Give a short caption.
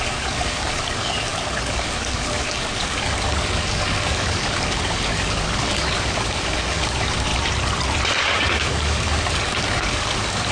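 Water trickling steadily.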